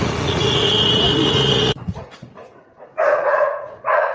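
Rushing wind and engine noise from a moving motor scooter, with a high steady tone for about a second, cutting off abruptly about two seconds in. Then a dog barks twice, about a second apart.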